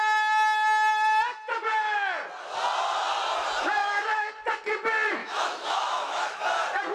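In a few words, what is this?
crowd chanting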